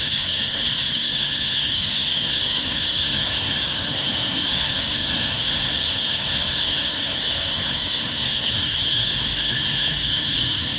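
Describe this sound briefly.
Steady shoreline ambience: a constant high-pitched insect chorus over a low, even rumble of surf and wind.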